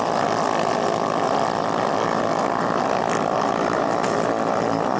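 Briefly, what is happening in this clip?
Racing ketinting canoes' small 6–7 hp outboard engines running flat out in a steady, loud buzz.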